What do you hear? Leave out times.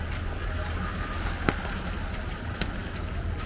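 Rainy city street ambience: a steady hiss of light rain over a low traffic rumble.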